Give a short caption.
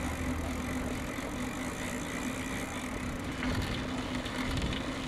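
Steady rolling noise of a road bicycle ridden along pavement, with a constant low hum underneath.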